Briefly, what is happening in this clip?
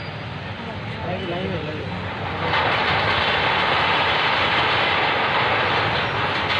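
Demolition excavators running and working, a loud continuous mechanical din that rises and falls as the machines tear at concrete and sheet metal.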